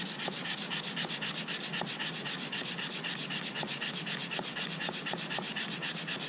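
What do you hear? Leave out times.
Fire plough: a flat wooden stick driven rapidly back and forth along a groove in a dry log, wood scraping on wood in quick, even strokes. It is friction fire-making, grinding the groove to build up hot wood dust.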